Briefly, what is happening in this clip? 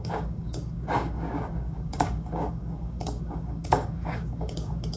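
Irregular clicks and taps of typing on a computer keyboard.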